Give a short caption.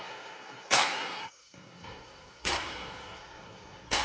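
A soloed drum-machine clap sample playing back in a mix session.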